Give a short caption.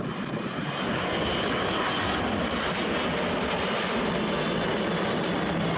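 Boeing 777-200ER's twin GE90 turbofan engines on final approach.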